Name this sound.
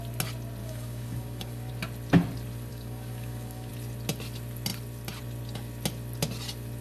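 frying food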